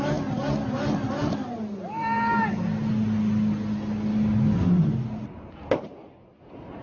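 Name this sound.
car engine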